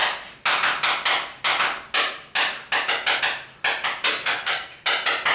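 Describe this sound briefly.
Chalk writing on a blackboard.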